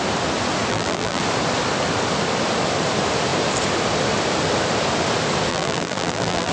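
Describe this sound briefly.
Fast, swollen river in spate rushing over rocky rapids: a steady, unbroken rush of water.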